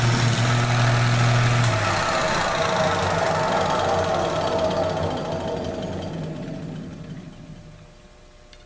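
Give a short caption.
Wood lathe turning a cast epoxy-resin and sprinkle disc: a steady motor hum under the scraping of a turning tool cutting the resin, with occasional clicks.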